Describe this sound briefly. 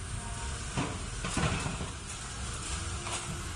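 Restaurant kitchen noise: a steady hiss.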